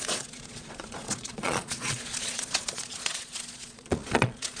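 Clear plastic wrapping crinkling as it is pulled off a cardboard product box, with the box being handled; a louder rustle and knock of the box about four seconds in.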